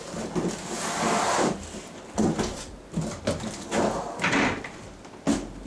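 Large cardboard box holding a computer case being handled and turned upside down: a rustling scrape of cardboard flaps at first, then a string of knocks and bumps, the loudest about two-thirds of the way through, and a heavier thump near the end as the box is set down on the floor.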